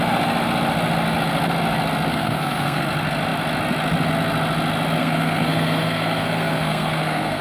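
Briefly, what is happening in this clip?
Mahindra Arjun tractor's diesel engine running steadily as the tractor moves across dirt working its front loader.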